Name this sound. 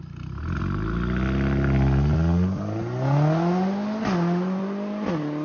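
car exhaust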